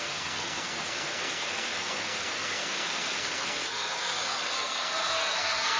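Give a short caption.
Model trains running on layout track: a steady whir of small electric motors and wheels rolling on rails.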